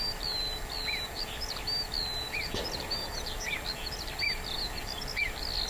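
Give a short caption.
Outdoor ambience of many small birds chirping and calling.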